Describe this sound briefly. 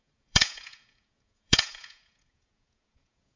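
Semi-automatic pistol firing single shots at an uneven pace, about ten in all, each a sharp crack with a short echo; the last four come closer together.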